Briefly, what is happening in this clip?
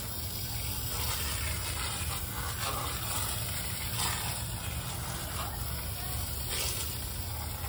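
Aerosol can of foaming coil cleaner spraying onto an air-conditioner condenser coil.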